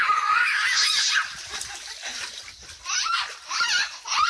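Inflatable vinyl pool toys squeaking as they rub against each other, one long loud squeak at the start and several shorter ones near the end, with water splashing in a paddling pool.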